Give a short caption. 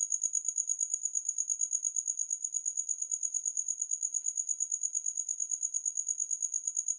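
Crickets trilling: one continuous, steady, high-pitched chirr that pulses rapidly.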